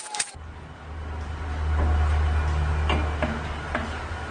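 An impact gun rattles on the axle-shaft hub bolts for about half a second, then stops. A steady low hum follows, with a few light metallic clicks and a louder clank near the end.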